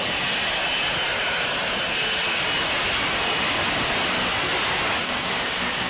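F-35B's jet engine and lift fan running at high power in a hover: a loud, steady rushing noise with a faint high whine above it.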